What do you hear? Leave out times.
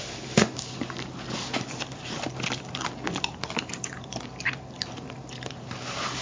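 Close-miked biting and chewing of compressed, sliced cotton candy: irregular crisp clicks and soft crackles as the spun sugar is bitten and pressed, with a few longer hissy stretches, over a faint steady low hum.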